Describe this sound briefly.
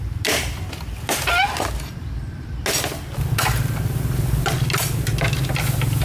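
Machete blade chopping into green bamboo.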